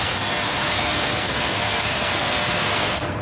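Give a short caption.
Steady, loud hiss of a CNC cutting head slicing sheet metal amid a spray of sparks.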